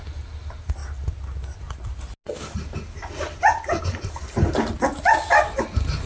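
Weimaraner puppies about two and a half weeks old whimpering and squealing while nursing: short high cries, most of them in the second half.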